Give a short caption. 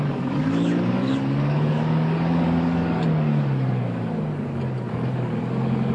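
Lorry engine pulling away, its note rising and falling several times as it drives off.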